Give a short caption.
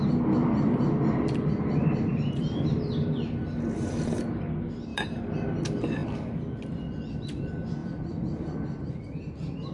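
Long low rumble of a large passing vehicle, its pitch drifting slowly down as it fades away. Faint bird chirps and a few metal spoon clinks against a glass bowl sound over it.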